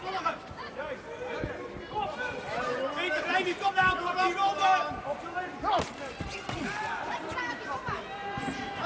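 Kickboxing bout heard from ringside: overlapping shouts and calls from the crowd and corners, cut by a few sharp thuds of kicks and punches landing on the fighters.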